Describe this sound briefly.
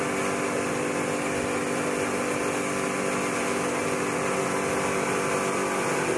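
Motorboat engine running steadily at speed under the load of towing a wakeboarder, over the rush of the boat's wake.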